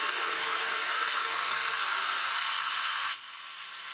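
NutriBullet Pro 900-watt personal blender running at full speed, blending a tomato marinara sauce. A little over three seconds in the motor cuts out and the blade spins down.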